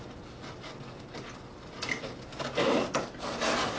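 Rustling and rubbing of wired sheer ribbon being handled and pushed into place, in a few short bursts over the second half, the loudest about three seconds in.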